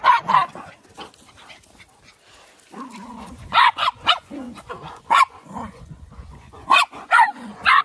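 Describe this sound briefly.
Dogs barking in play: sharp barks in rapid volleys of several at a time, with short pauses between the volleys.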